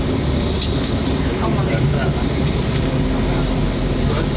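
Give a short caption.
Interior sound of a Class 185 diesel multiple unit under way: a steady diesel engine hum and running noise from the wheels on the rails, with a few sharp clicks over the track.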